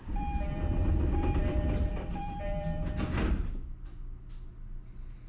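Door-closing chime of a JR E231 series commuter car, a high-low two-note tone sounding three times, while the sliding doors rumble shut. They close with a loud thud about three and a half seconds in.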